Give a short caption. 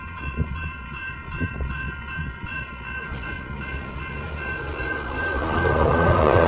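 Railroad crossing bells ringing steadily and repeatedly while a Siemens-Duewag U2A light rail train passes through the crossing.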